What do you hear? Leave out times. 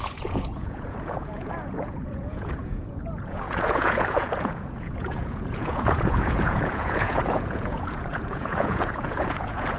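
Rough surf washing and splashing around, with wind buffeting the microphone.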